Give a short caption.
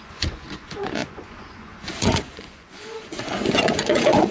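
Hands and tools working on a car's interior plastic trim: scattered sharp clicks and knocks of parts being pried and handled, with rustling between them.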